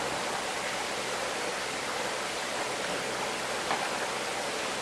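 Steady rushing noise like running water, with a faint single click about four seconds in as a can lid is worked open.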